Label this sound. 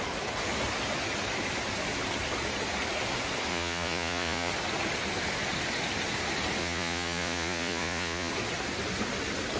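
stream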